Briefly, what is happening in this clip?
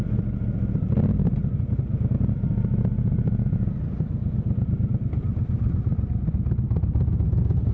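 Triumph Scrambler 1200 XC's 1200 cc parallel-twin engine.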